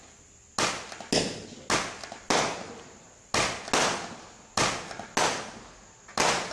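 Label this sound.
firework cake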